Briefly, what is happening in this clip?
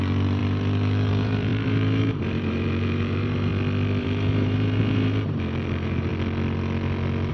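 Moto Guzzi V7's air-cooled transverse V-twin pulling hard through the gears, heard onboard over wind rush.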